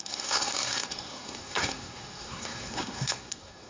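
Clear plastic bag crinkling as it is handled, then two sharp clicks about a second and a half apart.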